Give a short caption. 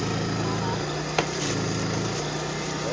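Portable gas cassette stove burner hissing steadily under a pot.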